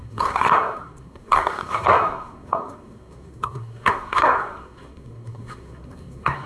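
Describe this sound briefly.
Chef's knife slicing through a peeled onion and striking a wooden cutting board: about ten sharp cuts at an uneven pace.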